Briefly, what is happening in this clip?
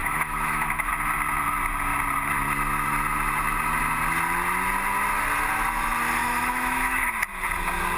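A 1960 Cooper T-52 Formula Junior's BMC A-series four-cylinder engine at racing speed, heard onboard over heavy wind noise on the microphone.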